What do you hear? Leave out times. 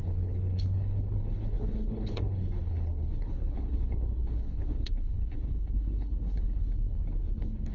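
Toyota C-HR driving, heard from inside the cabin.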